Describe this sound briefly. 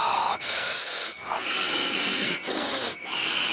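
A man's heavy, forceful breathing as he goes into a possession trance.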